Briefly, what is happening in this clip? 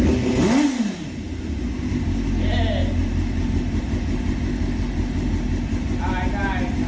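Suzuki GSX-R sport bike's inline-four engine idling steadily.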